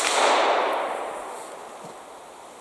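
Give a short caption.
A single rifle shot from a Remington Rolling Block sporting rifle firing a smokeless .44-40 round, a load that does not sound very powerful.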